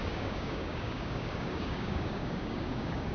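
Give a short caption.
Ocean surf washing onto a sandy beach in a steady rush of waves, with wind blowing across the microphone.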